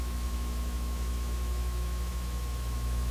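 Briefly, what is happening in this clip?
Steady electrical hum with hiss and a faint high steady tone, and no other sound.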